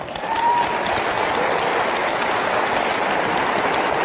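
Large audience applauding, the clapping swelling within the first second and then holding steady.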